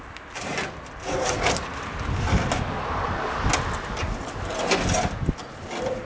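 Irregular knocks, scrapes and clatter, densest between about one and five and a half seconds in, then a few scattered knocks.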